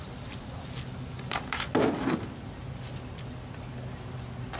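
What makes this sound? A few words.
knock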